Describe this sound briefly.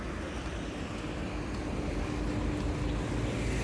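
Road traffic on a multi-lane highway: cars and vans passing one after another, each swelling and fading under a continuous low rumble.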